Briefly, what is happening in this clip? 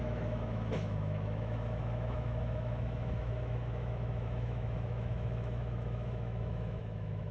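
JCB 3DX backhoe loader's diesel engine running at working revs as it pushes soil with its front bucket.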